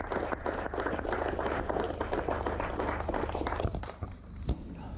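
Crowd applauding, with one person's hand claps loud and close among them. The applause dies away about four seconds in, followed by one last single clap.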